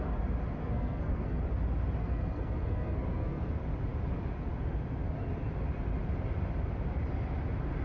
112台灣台北市北投區學園路1號國立臺北藝術大學圖書館 - the sound around the pond
recording in the flower bud
18 October 2012, ~16:00